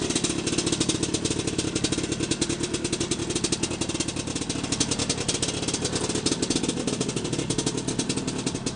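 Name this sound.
scooter engine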